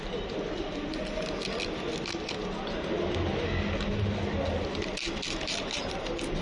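A scattering of small, sharp clicks and crackles over a faint background, with a quick run of four louder clicks about five seconds in.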